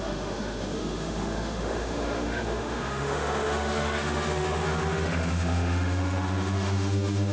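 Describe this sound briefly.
de Havilland Canada DHC-6-300 Twin Otter's two Pratt & Whitney PT6A turboprops and propellers running at low power while taxiing, heard from inside the cabin.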